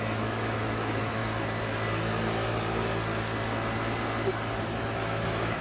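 Piaggio Typhoon scooter engine running at a steady pace under a rush of wind and road noise on the moving scooter; the steady engine hum drops away near the end.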